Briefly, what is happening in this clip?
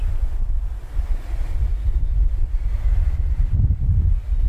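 Birds chirping.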